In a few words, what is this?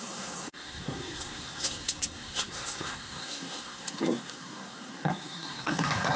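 dent puller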